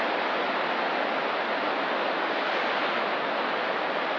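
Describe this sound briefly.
Ocean surf washing steadily on the coast: an even, unbroken hiss with no separate wave crashes standing out.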